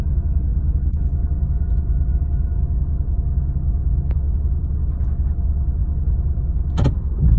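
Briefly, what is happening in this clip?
Steady low rumble of a car's idling engine heard inside the cabin.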